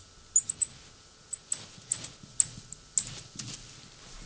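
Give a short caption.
Marker pen squeaking on the glass of a lightboard as words are written.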